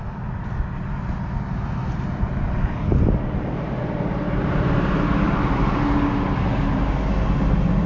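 Bobcat skid-steer loader's engine running under load, getting louder through the second half, with a single clunk about three seconds in.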